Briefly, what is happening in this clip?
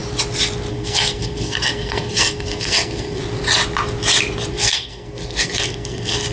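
Cardboard casing of a model rocket engine being peeled and torn apart by hand.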